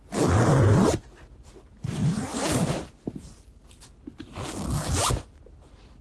Sound effects > Human sounds and actions
Jacket zipper going up and down.